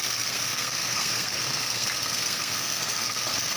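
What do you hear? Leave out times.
Crown MCH PJ-2000 Star combine harvester running steadily as it cuts and threshes corn stalks, its engine and machinery heard from the operator's seat.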